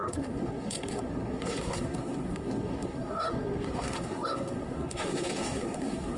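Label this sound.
goose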